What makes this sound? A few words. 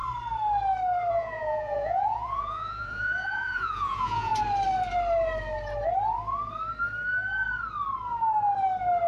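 siren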